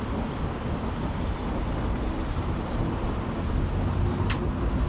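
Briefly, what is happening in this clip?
Road traffic on a city street: motor vehicles running and passing close by, a steady rumble.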